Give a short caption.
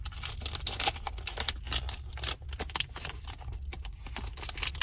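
Foil trading-card booster pack being torn open, its wrapper crinkling and the cards rustling as they are handled.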